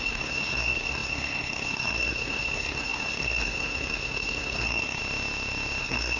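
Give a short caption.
Cockpit sound of a Cessna 162 Skycatcher in flight: a steady high-pitched tone sits over the even drone of its Continental O-200 engine and propeller.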